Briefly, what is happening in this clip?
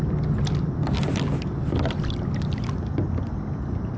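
Water splashing and sloshing around a hand holding a largemouth bass by the lip at the surface as the fish is released.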